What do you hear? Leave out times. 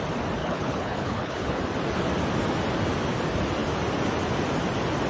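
Strong storm wind blowing steadily, buffeting the phone's microphone, with the surf of a rough sea mixed in.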